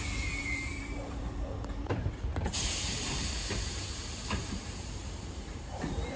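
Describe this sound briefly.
Merseyrail Class 507 electric trains at a station platform.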